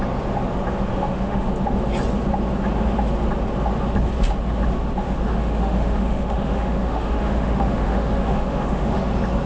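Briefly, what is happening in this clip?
Steady drone of a bus's engine and road noise heard from inside the cabin while driving, with a few sharp clicks and rattles.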